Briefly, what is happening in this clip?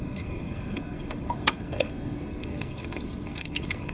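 A handful of sharp clicks from handling a plastic RC radio transmitter.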